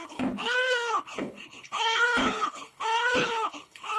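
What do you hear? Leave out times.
Newborn baby crying in a string of short wails, each rising and falling in pitch, with brief pauses for breath between them.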